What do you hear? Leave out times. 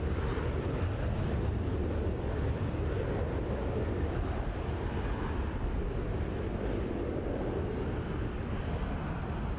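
Boeing 737-800's twin jet engines at takeoff power during the takeoff roll: a loud, steady rumble and hiss as the airliner accelerates down the runway toward liftoff.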